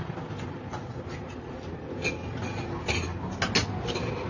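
Light clicks and clinks of eating at the table: a spoon against a plate and seafood shells being handled, with four sharper clicks in the second half.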